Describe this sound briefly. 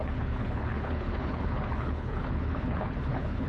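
Pickup truck driving slowly, heard from its open bed: a steady low engine and road rumble with wind buffeting the microphone.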